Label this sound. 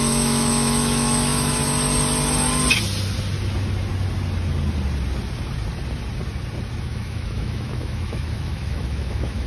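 car engine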